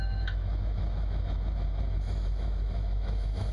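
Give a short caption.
Union Pacific diesel locomotives and a double-stack container train passing close by: a steady low engine rumble and rolling wheel noise.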